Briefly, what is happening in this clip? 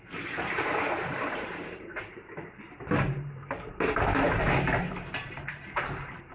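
Water running and splashing in a stainless steel kitchen sink as meat is rinsed and a stockpot is filled and emptied.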